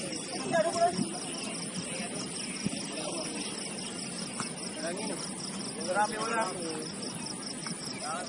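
Crickets chirping steadily in a continuous, evenly pulsed high trill, with faint distant shouting voices about a second in and again around six seconds in.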